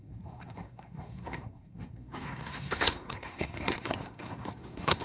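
Plastic snack wrappers and a cardboard box being handled, crinkling and rustling. The crinkling is light at first, then busier and louder from a little past the middle.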